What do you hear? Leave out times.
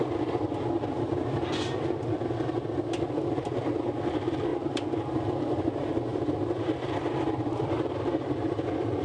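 A 300 kW waste oil burner firing steadily into a drum furnace: an even rushing flame with a low hum under it. A few faint ticks sound over it.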